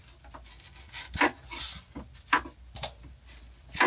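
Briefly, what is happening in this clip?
Knife slicing an onion on a wooden cutting board.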